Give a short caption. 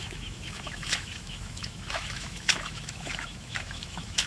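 Steady low wind rumble on the microphone, with scattered short rustles and clicks from hands working through grass and weeds along a ditch.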